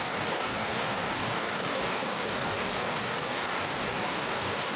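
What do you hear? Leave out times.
Creek water spilling over a low stone-and-mortar dam and splashing onto the rock below.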